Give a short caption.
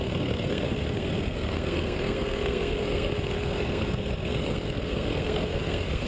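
RT8 racing kart's engine running at speed on the track, its pitch rising and falling as the driver accelerates and lifts off through the corners, with a few short dips in level.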